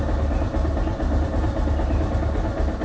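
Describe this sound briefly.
Bajaj Pulsar 220F's 220 cc single-cylinder engine idling steadily at a low idle set near 1,000 rpm while it warms up after a cold start.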